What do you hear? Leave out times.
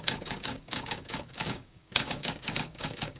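Typewriter keys being struck in quick, uneven succession.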